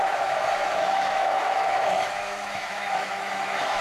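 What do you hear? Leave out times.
Electric hand blender running steadily in a jug, blending yogurt with coriander, mint leaves and green chillies into a green raita. It gives a steady motor whine that swells and eases a little as the blender works.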